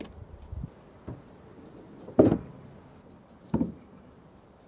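A few light clicks and two short knocks about a second and a half apart, the first the louder: aluminium electrical conduit and its fittings being handled and set down on a wooden trailer deck.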